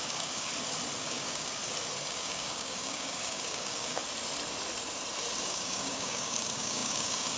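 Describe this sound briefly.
Marinated meat sizzling steadily on the grate of a charcoal grill over white-hot coals, with a few small pops.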